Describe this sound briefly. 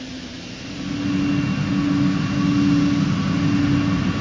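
Launch-pad ambience around the fuelled Space Shuttle.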